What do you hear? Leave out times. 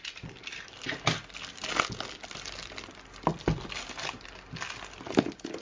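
Clear plastic shrink wrap being torn and peeled off a cardboard box by hand, crinkling and crackling in irregular bursts throughout.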